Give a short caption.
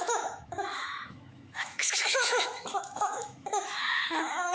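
A baby laughing in short repeated bursts.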